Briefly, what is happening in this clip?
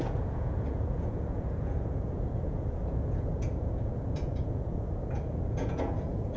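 Kubota BX subcompact tractor's diesel engine idling steadily.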